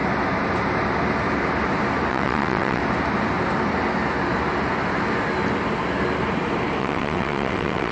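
Steady rumble of road traffic, an even wash of noise with no single event standing out.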